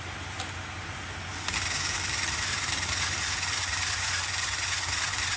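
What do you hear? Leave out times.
Handheld power tool spinning a rubber eraser wheel against painted RV fibreglass, stripping leftover mask adhesive.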